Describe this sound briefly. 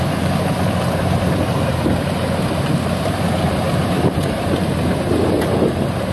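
Kubota DC70 combine harvester's diesel engine running steadily under load with a low, even hum while the machine cuts rice.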